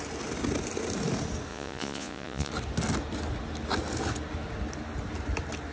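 Yellow utility knife scraping and slicing through packing tape along a cardboard box's seams, with scattered sharp clicks and cardboard rustling; the blade is dull and cuts poorly.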